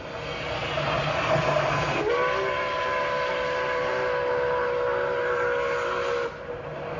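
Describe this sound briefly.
Milwaukee Road 261, a 4-8-4 steam locomotive, sounds its steam whistle as it passes.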